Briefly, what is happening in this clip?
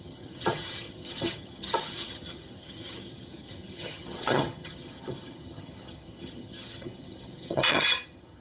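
Kitchen handling sounds while a paratha cooks on a flat pan: scattered soft taps, rubs and knocks as it is pressed down with a cloth.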